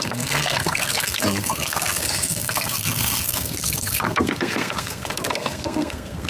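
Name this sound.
pouring water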